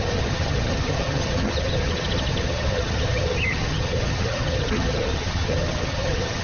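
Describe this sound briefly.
Birds calling at sunrise: a steady run of short, low, arching notes repeated over and over, with patches of a higher, fast pulsing buzz.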